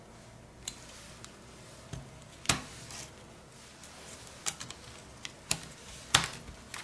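Scattered light clicks and taps of a smartphone and small repair tools being handled on a work surface, with two sharper clicks, one a little before the middle and one near the end.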